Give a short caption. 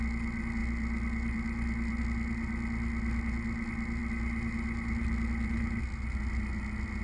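Remote-control truck driving across a tiled floor, heard from a camera mounted on the truck: its motor and gears whine at a steady pitch over a heavy low rumble.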